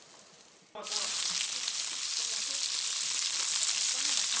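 Gochujang-marinated pork sizzling on a grill. The sizzle starts suddenly about a second in, after a quiet start, and then holds steady.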